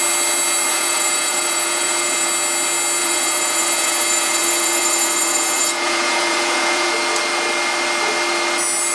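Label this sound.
welding arc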